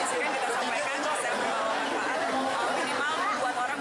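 Speech with overlapping crowd chatter: several people talking at once in a packed group.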